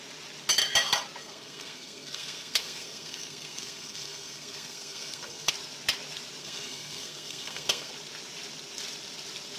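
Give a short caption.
Chicken, carrot and bell pepper strips sizzling steadily in a hot frying pan as they are stir-fried, with a wooden spatula clicking and scraping against the pan now and then.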